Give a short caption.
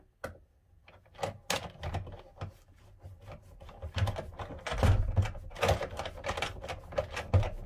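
A hand screwdriver and metal fittings clicking and knocking as a gas strut is fitted to a cabinet door bracket.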